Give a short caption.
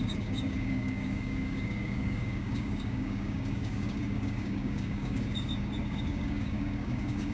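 Komatsu D65 crawler dozer's diesel engine running steadily under load, heard from inside the cab, with a thin steady whine over the engine.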